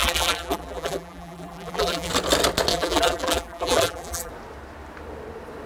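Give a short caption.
Plastic bag crinkling and rustling as it is handled.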